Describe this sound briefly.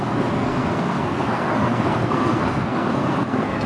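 Road traffic on a multi-lane road: a steady wash of tyre and engine noise.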